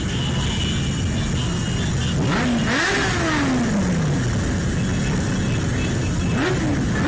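Many motorcycle engines running together in a loud, steady din. About two and a half seconds in, one engine is revved: its pitch climbs and then falls away slowly. Near the end come a run of about five quick throttle blips in a row.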